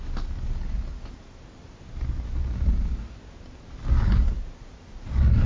Sound effects > Objects / House appliances
Fingernails on bedside matt 2x slow 2x fast
2x slow scrapes and 2x fast scrapes. Recorded with a Zoom H1. The sound was very faint so I had to boost the volume and use noise reduction in Audacity.
Dare2025-08, fingernails, friction, matt, scrape, scrapping, soft